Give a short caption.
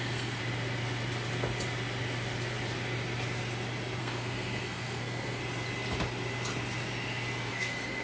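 Steady low hum of a kitchen appliance.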